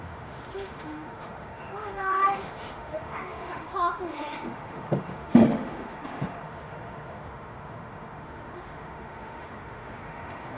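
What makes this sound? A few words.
ambience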